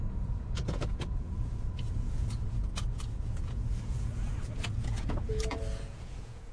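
Low, steady rumble inside a Ford van's cab, with a scatter of sharp clicks and knocks, a cluster about half a second in and more later on.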